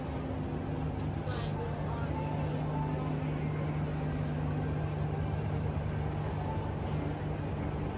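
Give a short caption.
Supermarket ambience: a steady low hum with faint background voices.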